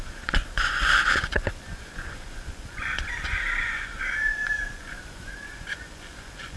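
A rooster crowing, one long drawn-out call from about three seconds in. Before it come a couple of sharp knocks as the helmet camera is moved.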